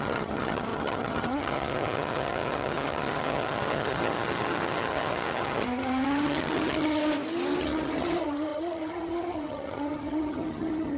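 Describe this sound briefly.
Audi S2 drag car's turbocharged five-cylinder engine revved in a regular run of rev blips.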